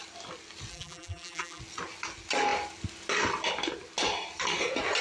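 Steel spatula stirring and tossing rice noodles in a metal pot, scraping against the pot. It is quiet at first, then a few sharp scrapes come about half a second to a second apart in the second half.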